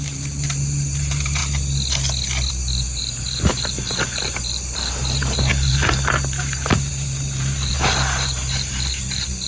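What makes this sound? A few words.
insects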